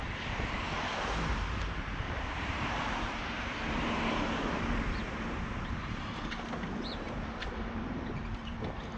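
Steady wind and rolling road noise from a bicycle ride on pavement, a rushing hiss over a low rumble. A steady low hum joins about four seconds in and grows stronger near the end.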